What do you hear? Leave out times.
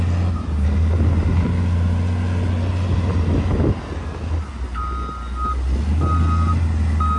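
Heavy diesel engine running, its low note swelling and easing.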